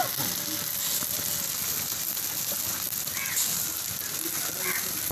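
Pork belly sizzling on a wire grill over charcoal: a steady hiss with scattered small pops. It cuts off suddenly near the end.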